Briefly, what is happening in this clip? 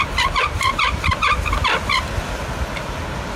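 Bow drill: a driftwood spindle squeaking in a driftwood hearth board, one squeak with each stroke of the bow, as the friction heats the wood until it smokes.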